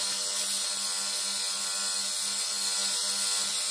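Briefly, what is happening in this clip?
Bench grinder running with a steady hum while a wooden knife handle with a metal ferrule is pressed against its spinning wheel, giving a continuous high hiss of sanding and polishing.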